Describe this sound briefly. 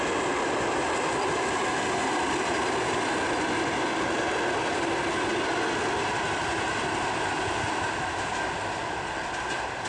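Passenger train coaches rolling past on the rails, a steady loud rumble and clatter of wheels on track.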